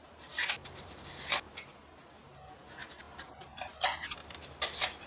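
Plastic clicks and rattles of a toy foam-dart blaster being handled while foam darts are pushed into its revolving cylinder: a scatter of short sharp clicks, the sharpest about one and a half seconds in.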